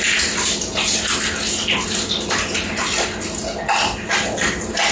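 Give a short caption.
German shepherd chewing and licking a T-bone steak.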